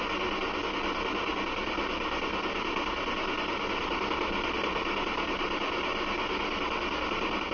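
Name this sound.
static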